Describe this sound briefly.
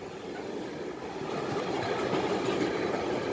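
Electric freight train passing close by.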